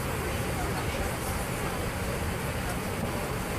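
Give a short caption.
Steady low rumble of an airliner cabin's air and engine noise, with indistinct murmuring of passengers' voices over it.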